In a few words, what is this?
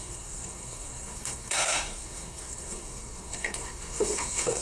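frying pan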